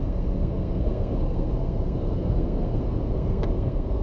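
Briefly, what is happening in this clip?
Honda Civic Type R's turbocharged 2.0-litre four-cylinder under full-throttle acceleration at very high speed, its pitch climbing slowly.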